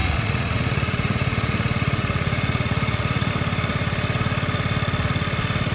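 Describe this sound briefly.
50cc moped engine idling steadily.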